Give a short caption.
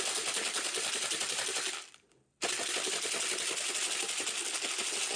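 Dry pasta pieces (macaroni, bow ties and similar shapes) and dried beans rattling rapidly inside a plastic food container with a snap-on lid as it is shaken hard.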